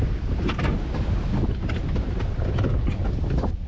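Wind buffeting the microphone on a boat at sea, a steady low rumble, with a few sharp knocks, the loudest near the end.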